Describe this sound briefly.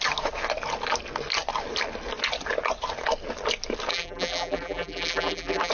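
Close-miked eating of spicy mutton curry with rice: wet chewing and lip smacking, with a steady run of sharp mouth clicks.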